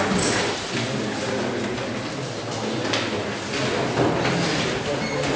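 Indistinct voices murmuring in a large lecture hall, with the scrape and tap of chalk on a blackboard.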